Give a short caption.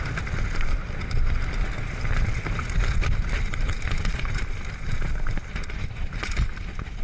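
Mountain bike riding fast down a rocky dirt trail: a constant low rumble of wind and tyres, with a steady stream of rattles and knocks as the bike bounces over stones and roots.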